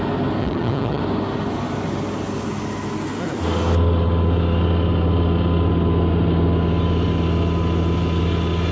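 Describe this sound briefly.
Chaiyo ProPlus electric rice mill, driven by a 3.5 hp motor, running with grain passing through, heard as a steady noisy hiss.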